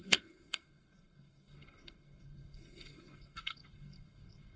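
A sharp mechanical click about a third of a second in and a softer one just after, then a few faint clicks later: a pistol's drop-in competition trigger being pulled to its break with a trigger pull gauge to measure its pull weight, about 3 pounds.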